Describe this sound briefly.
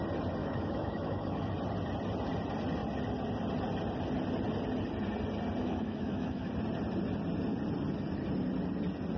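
DF7G-C diesel-electric locomotives running as they haul a freight train past at low speed: a steady low engine rumble mixed with the rolling of the freight wagons on the rails.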